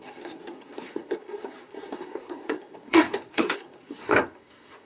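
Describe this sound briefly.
Hard plastic side panels of a large toy vehicle being unclipped and handled: a scattered series of short clacks and knocks.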